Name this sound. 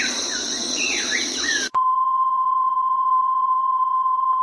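test tone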